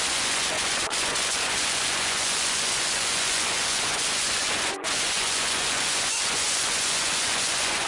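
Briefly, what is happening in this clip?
Loud, even static-like noise, broken by a few brief dropouts.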